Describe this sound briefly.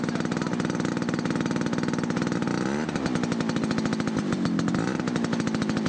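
Engine and propeller of a giant-scale RC Spitfire model running loudly on the ground just after starting, with the throttle moved up and down.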